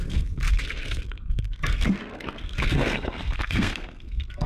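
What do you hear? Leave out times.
Turbulent river water churning and splashing around a GoPro in fast white water below a waterfall, dipping under and breaking the surface in loud, choppy surges with a deep rumble.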